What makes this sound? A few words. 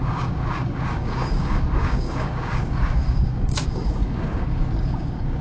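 fishing reel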